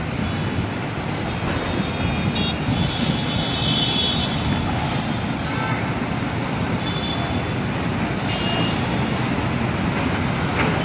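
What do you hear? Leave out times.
City road traffic: a steady noise of vehicle engines and tyres, with a few short high tones now and then.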